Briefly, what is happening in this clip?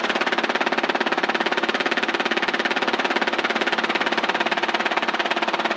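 Robinson R22 Beta II helicopter in flight, heard as cabin noise through the headset intercom: a steady engine-and-rotor drone with a fast, even pulse, as the helicopter descends on approach.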